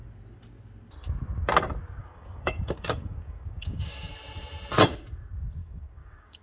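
Cordless impact driver running for about a second, driving a bolt into a mitre saw's metal table, amid sharp knocks and clanks of metal parts being handled. The loudest is a single sharp knock just as the driver stops.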